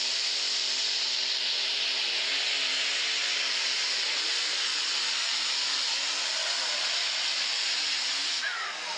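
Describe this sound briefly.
Fendt superstock pulling tractor's diesel engine running flat out while dragging the weight sled, its pitch wavering up and down as the load and wheel grip change.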